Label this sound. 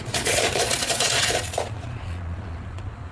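glass pieces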